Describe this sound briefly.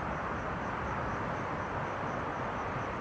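Cricket chirping in an evenly repeating high-pitched pulse over a steady background hiss.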